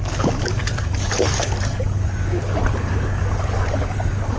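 Hooked striped bass splashing and thrashing at the water's surface as it is reeled in close to the bank, with several sharp splashes in the first second and a half. A steady low hum runs underneath.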